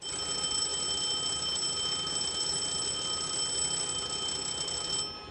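Airliner cockpit engine-fire warning bell ringing continuously and loudly for about five seconds. It stops shortly before the end, leaving a brief fading tail.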